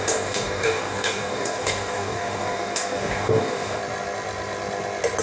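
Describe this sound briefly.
Stand mixer motor running steadily as it beats cake batter, with repeated sharp metal clinks of a stainless steel bowl and spoon knocking against the mixer bowl while the liquid is poured and scraped in.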